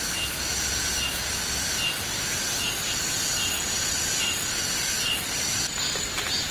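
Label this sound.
insects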